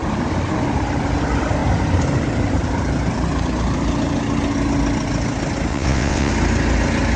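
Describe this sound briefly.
Street traffic.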